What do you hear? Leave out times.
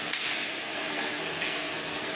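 Holztek CNC nesting router running its automatic board loader: a steady machine hum with a few short hisses of air as the pneumatic suction cups lift and move a board onto the table.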